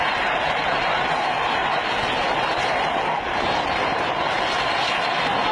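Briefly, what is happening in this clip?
Steady loud rushing noise of a fast downhill drift-trike ride: wind on the microphone and hard trike wheels rolling and sliding on asphalt.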